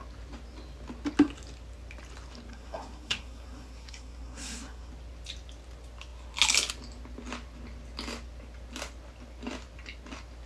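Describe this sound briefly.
Close-up chewing of crisp raw water spinach: a mouthful crunched with irregular wet crunches.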